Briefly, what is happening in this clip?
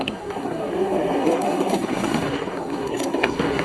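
Riding noise of a bicycle on a paved street: a steady rush of tyre and wind noise with a few sharp clicks and rattles.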